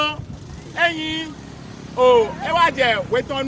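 A man speaking in Fon, with a motorcycle engine passing in the background.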